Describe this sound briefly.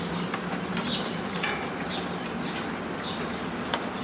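Steady light rain, with birds chirping now and then through it and an occasional sharp tick.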